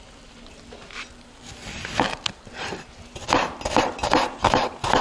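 Meat cleaver chopping through an onion onto a wooden cutting board: a single chop about two seconds in, then five quick chops in a row.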